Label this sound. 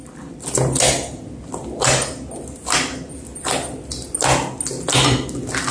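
slime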